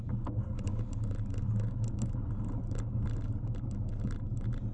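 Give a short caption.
Bicycle riding at speed, heard through a bike-mounted camera: a steady low rumble of tyres and wind.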